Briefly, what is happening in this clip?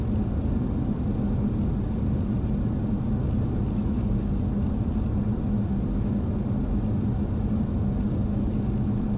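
Steady flight-deck noise of a Boeing 737-800 on final approach: a constant rush of airflow and engine noise with a steady low hum underneath.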